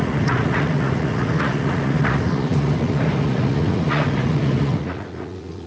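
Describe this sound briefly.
Indesit IDC8T3 condenser tumble dryer running with a steady motor hum and light knocks of the load tumbling in the drum.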